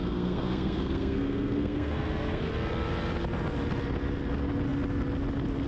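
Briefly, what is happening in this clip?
Sport motorcycle engine heard from the rider's seat over wind rush.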